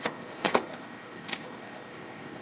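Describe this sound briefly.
Sharp knocks and clicks of a Husqvarna 254XP chainsaw's two crankcase halves being handled and fitted together over the crankshaft.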